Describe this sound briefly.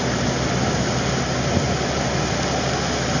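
Tractor-driven Jangeer thresher running at threshing speed, powered by an Eicher tractor's diesel engine: a steady mechanical drone under a constant engine hum as crop is fed through and chaff is blown out.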